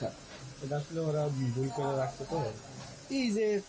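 Men talking, a conversation between several speakers, over a steady faint hiss of background noise.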